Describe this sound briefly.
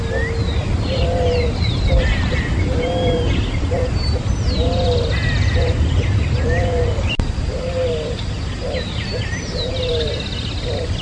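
Bird chorus: many small birds chirping and whistling over a steady low rumble, with runs of low, repeated rising-and-falling calls.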